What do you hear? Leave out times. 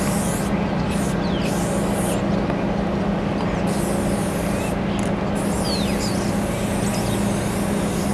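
Aerosol spray-paint can hissing on and off in short bursts as paint goes onto a freight car's steel side, over a steady low hum.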